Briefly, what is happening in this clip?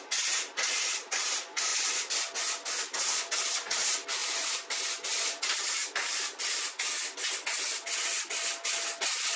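Electric arc welding on a steel tube frame.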